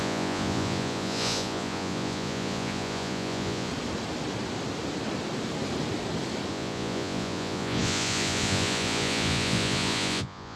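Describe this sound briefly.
Swollen floodwater rushing over a concrete weir: a steady, dense rush of water.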